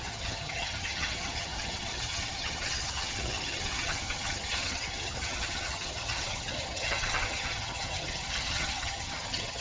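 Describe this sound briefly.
Floor fountain's water jets spraying up and splashing back down onto wet paving: a steady, even rush of water.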